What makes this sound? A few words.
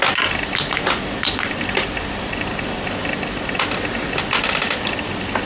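smartphone handling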